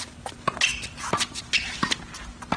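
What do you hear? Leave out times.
Tennis balls volleyed back and forth at the net.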